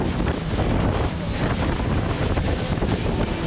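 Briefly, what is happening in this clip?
Strong wind buffeting the microphone, with a steady low hum underneath that fades in and out.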